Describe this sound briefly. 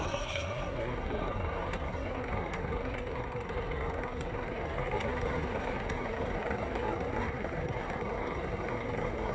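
Diesel locomotive running loudly and steadily, with a heavy low rumble.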